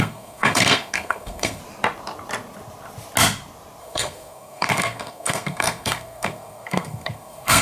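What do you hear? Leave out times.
K'nex plastic rods and connectors clicking as they are snapped together and set down on a wooden tabletop: irregular sharp clicks, some much louder than others, over a faint steady hum.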